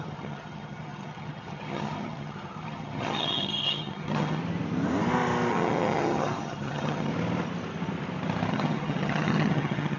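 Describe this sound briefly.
Motorcycle engines running at idle.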